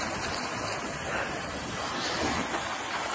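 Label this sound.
hair dryer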